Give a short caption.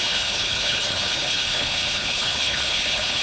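Electric drill running at a steady speed, spinning a rubber one-piece rear main seal on a taped hole-saw mandrel while sandpaper is held against it to sand the seal's outside diameter down.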